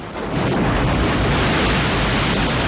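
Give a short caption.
Loud rushing noise of surging water and wind, a film disaster soundtrack.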